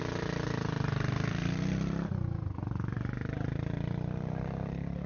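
Classic motorcycle engine accelerating hard away from a hill-climb start line, the pitch climbing steadily, dropping suddenly about two and a half seconds in at a gear change, then climbing again.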